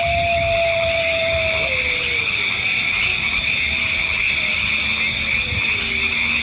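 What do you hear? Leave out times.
Night-time lakeshore ambience: a steady, high-pitched chorus of calling frogs throughout.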